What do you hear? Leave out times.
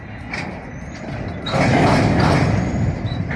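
Freight train rolling slowly past, the cars giving a steady low rumble on the rails.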